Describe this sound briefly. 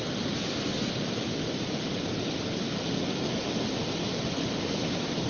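Surf breaking on a sandy beach: a steady, deep wash of waves with no pauses.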